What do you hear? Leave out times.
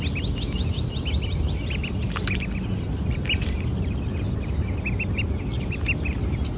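Call duckling peeping over and over in short high chirps, at times in a quick run, over a low steady rumble.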